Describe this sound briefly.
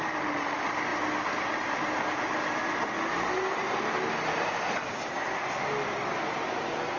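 Scania P400 front-lift garbage truck's diesel engine running as the truck pulls away and drives past, its note rising as it accelerates.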